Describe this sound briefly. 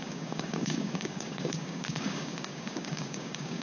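Small wood campfire crackling, with irregular sharp clicks and pops. A dog is eating dry food from a plastic bowl close by.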